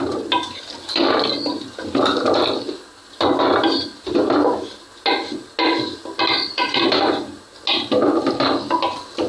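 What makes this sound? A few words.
stirring spoon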